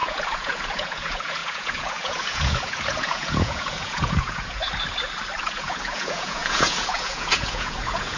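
Shallow stream trickling over a gravel and stone bed, heard right at the water surface, with a few soft low knocks and a couple of sharp clicks.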